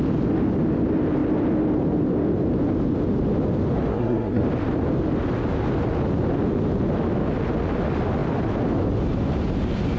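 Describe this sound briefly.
Kawasaki Ninja 1000SX's inline-four engine running steadily at over 200 km/h in sixth gear, mixed with a heavy wind rush on the microphone.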